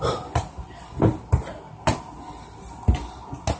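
Handling noise from a handheld phone camera as it is moved around: about seven short, sharp clicks and soft knocks at irregular intervals, fairly quiet.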